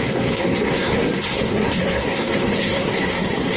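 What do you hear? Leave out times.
A ratchet wrench with a Torx E6 socket working a carburetor bolt loose.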